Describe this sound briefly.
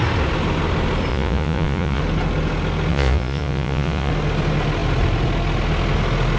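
Freightliner Condor recycling truck's turbo diesel engine running steadily.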